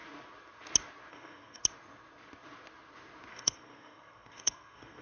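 Taps on a smartphone touchscreen: four sharp clicks at uneven intervals of about one to two seconds, with a few fainter ticks between them.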